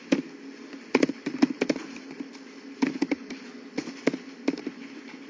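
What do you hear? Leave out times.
Computer keyboard being typed on: irregular sharp key clicks, some single and some in quick clusters, over a steady low hum.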